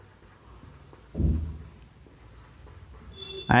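Marker pen scratching faintly on a whiteboard in short strokes as words are written, with a brief low sound about one and a half seconds in.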